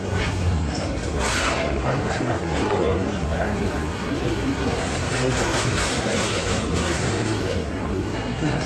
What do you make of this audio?
Soundscapes > Indoors
iPhone 6 stereo recording of Dutch walla in a busy bookshop. Cash register can be heard.